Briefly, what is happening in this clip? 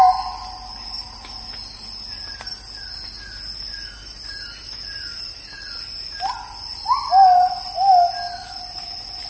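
A bird calling in groups of two or three short notes, each starting sharply and sliding a little downward.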